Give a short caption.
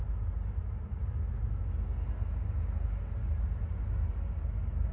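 Low, steady rumble of a pair of distant GE diesel-electric freight locomotives (an ET44AH and an ES40DC) drifting slowly toward the station.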